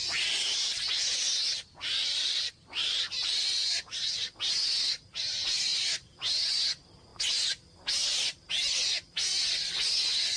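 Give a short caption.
Mongoose calling.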